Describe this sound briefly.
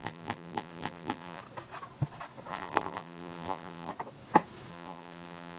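Wood campfire crackling and popping in many small irregular snaps, with a few louder knocks among them.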